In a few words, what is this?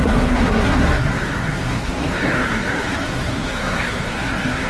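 car engine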